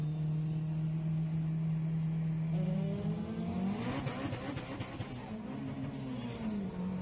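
Car engine heard from inside a car during a highway roll race: it holds a steady note, then revs climb about three seconds in under hard acceleration amid a rush of road and wind noise, before dropping back near the end.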